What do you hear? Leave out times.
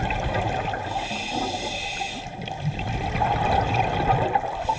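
Scuba diver breathing through a regulator underwater.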